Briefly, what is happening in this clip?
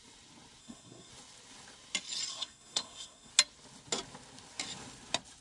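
Cooking at a metal pot on a small gas burner.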